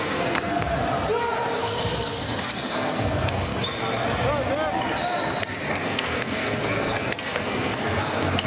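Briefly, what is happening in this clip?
Basketballs bouncing on a hardwood gym floor, with many short impacts over the chatter of players' voices in a large gymnasium.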